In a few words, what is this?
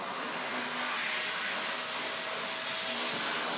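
vacuum cleaner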